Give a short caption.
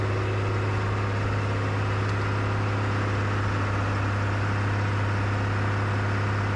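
A Bombardier BR-160 snowcat's engine running at a steady speed while the machine pushes snow with its front blade. It makes a constant low drone that does not change much.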